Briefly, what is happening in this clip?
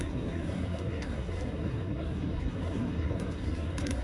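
Cabin noise of an Airbus A321neo taxiing.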